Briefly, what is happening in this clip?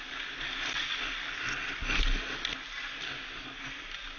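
Ice rink sounds at close range: skate blades scraping and hissing on the ice, with sharp knocks of pucks striking sticks, goalie pads and boards.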